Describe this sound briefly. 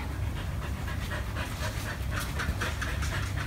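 Husky puppy panting quickly and softly.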